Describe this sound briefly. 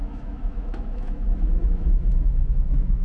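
Steady low hum of a large ferry's engines, with a few faint clicks.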